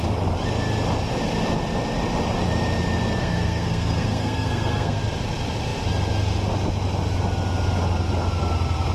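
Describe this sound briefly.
Motorcycle engine running while riding.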